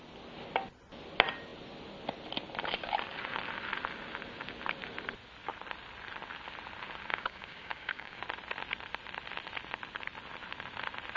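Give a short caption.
Egg frying in vegetable oil in a stainless-steel pan.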